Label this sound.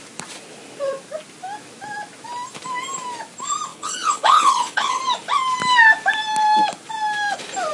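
puppy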